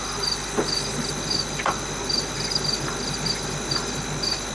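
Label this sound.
cricket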